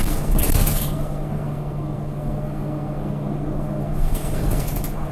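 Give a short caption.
A New Flyer D40LF diesel city bus heard from inside the cabin.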